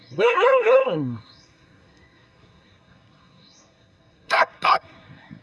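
Dog barking: a quick run of three pitched barks that trail off downward about half a second in, then two short, sharp barks a little before the end.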